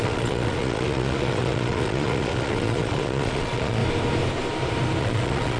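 Case IH combine harvester running at work, a steady low engine and machinery drone with a faint constant whine above it.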